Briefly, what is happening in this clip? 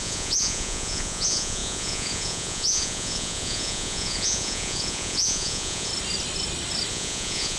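Steady high-pitched insect drone.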